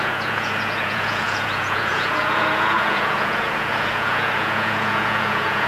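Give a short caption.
Steady riding noise from a bicycle rolling along a paved trail: tyre and wind noise with a low steady hum underneath.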